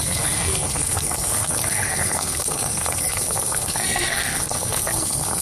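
Soya chunk and potato curry bubbling in a pot, with a steady run of small pops from the thick gravy.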